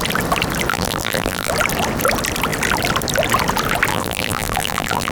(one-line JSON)
{"title": "Rice University, Main St, Houston, TX, USA - that laughter/broken water main", "date": "2013-10-09 23:58:00", "description": "Water burbling up from a broken water main and flowing out of a crack in pavement. Background sound of a automatic sprinkler aimed into a garden enclosed by heavy cloth sunscreens.\nSony PCM D50", "latitude": "29.72", "longitude": "-95.40", "altitude": "20", "timezone": "America/Chicago"}